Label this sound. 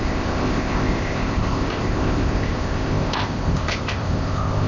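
bus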